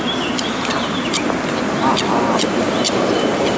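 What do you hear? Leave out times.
Mute swan grazing close by.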